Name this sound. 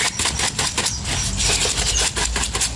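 feed pellets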